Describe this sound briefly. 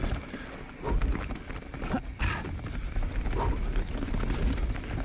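Evil Wreckoning LB mountain bike riding down rock slabs and dirt trail: tyres rolling over rock with a stream of irregular knocks and rattles from the bike over bumps.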